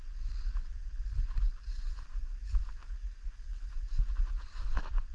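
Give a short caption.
Wind buffeting the microphone as a steady low rumble.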